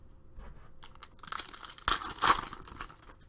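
The wrapper of a Panini Prizm basketball card pack being torn open and crinkled: a burst of tearing from about one to two and a half seconds in, after a few light clicks of cards being handled.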